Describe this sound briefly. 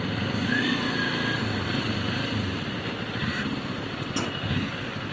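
Sport motorcycle engine running at low speed in slow, stop-and-go city traffic, with street noise around it.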